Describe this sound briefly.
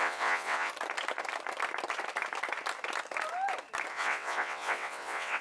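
Audience applauding.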